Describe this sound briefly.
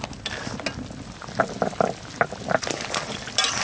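Crab curry bubbling at a boil in a wok.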